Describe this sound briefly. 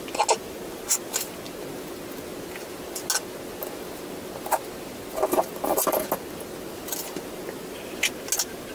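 Scattered small clicks and light knocks, a dozen or so at irregular intervals, as hands handle the wires and plastic cell holders of an 18650 battery pack with a BMS board and turn it over on the work surface.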